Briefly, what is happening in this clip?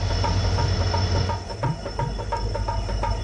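A passenger train at a railway station platform.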